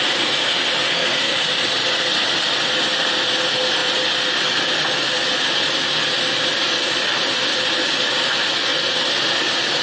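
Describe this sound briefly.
Steady factory noise: a constant hiss with one steady tone running underneath, from the plant around a sorghum cooking vessel. A few faint clicks.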